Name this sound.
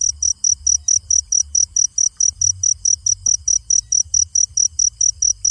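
cricket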